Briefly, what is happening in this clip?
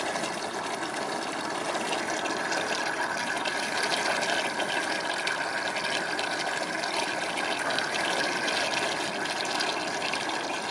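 Steady rush of running water.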